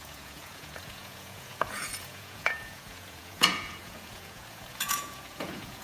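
Metal clinking against a steel wok about six times at irregular intervals, some clinks ringing briefly, over crabs and onions sizzling in the pan.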